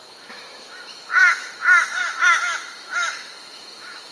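A crow cawing: a quick run of about six caws starting about a second in, with fainter calls before and after.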